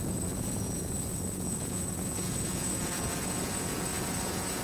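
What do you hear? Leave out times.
DJI F-550 hexacopter in flight, its six motors and Graupner E-props whirring steadily, heard up close from the camera it carries. Several motor pitches waver up and down and cross one another as the motor speeds keep adjusting, over a steady low hum and a thin high whine.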